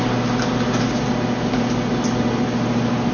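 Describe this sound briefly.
Steady low hum of room tone, with a few light clicks and rustles as a half-face respirator with filter cartridges is fitted over the face and its straps pulled over the head.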